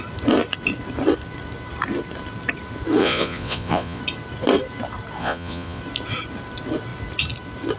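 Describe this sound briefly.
Close-miked biting and chewing of a dry, crumbly pale patty. Crisp crunches and chewing noises come at irregular intervals, with a few sharper, louder bites among them.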